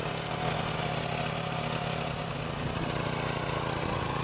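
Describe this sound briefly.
Small engine of a walk-behind tiller running steadily as it drags a plough share through the soil to lift potatoes.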